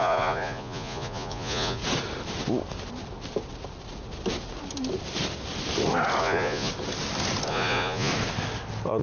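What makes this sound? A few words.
hand tool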